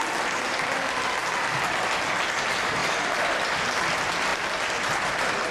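Spectators in a gymnasium applauding steadily, many hands clapping at once.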